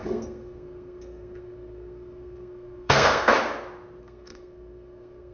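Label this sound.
air pistol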